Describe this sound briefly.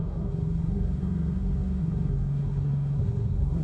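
Ferrari 458 Italia's 4.5-litre V8 accelerating hard, its revs climbing and dropping sharply at each gearshift several times over.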